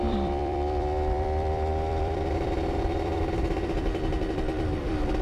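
Yamaha F1ZR's two-stroke single-cylinder engine, fitted with a replacement exhaust, pulling under acceleration. Its pitch rises steadily, then dips briefly near the end at a gear change and starts climbing again.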